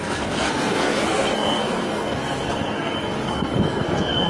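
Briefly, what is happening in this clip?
Low steady rumble of a large ship's engines carrying across harbour water, mixed with wind on the microphone.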